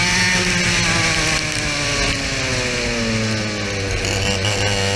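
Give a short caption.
Two-stroke 100cc TKM BT82 kart engine racing on track.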